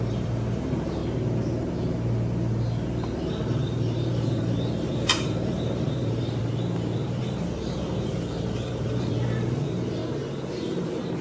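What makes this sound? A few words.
hum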